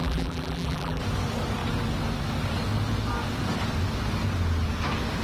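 Steady low rumbling background noise with no clear engine tone, constant in level throughout.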